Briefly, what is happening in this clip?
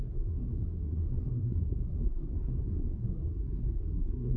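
Steady low engine and road rumble heard inside a moving car's cabin, dipping briefly a few times.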